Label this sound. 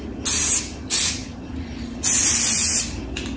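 spray paint can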